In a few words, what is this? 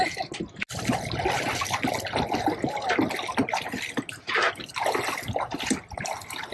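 water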